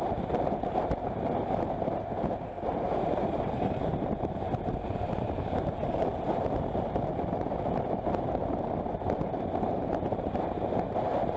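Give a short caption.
Steady wind rush and road noise from a Kawasaki Versys motorcycle moving at speed, buffeting the camera microphone.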